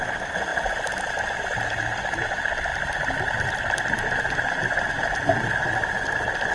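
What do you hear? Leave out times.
Underwater ambience on a scuba dive.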